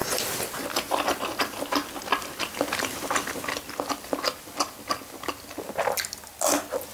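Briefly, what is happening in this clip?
Close-miked eating: biting and chewing of stew food in the mouth, with scattered louder bites.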